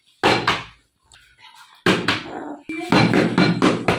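Half-filled plastic water bottle being flipped and landing with sudden thumps on a tabletop, about twice, followed near the end by a quick run of voice sounds.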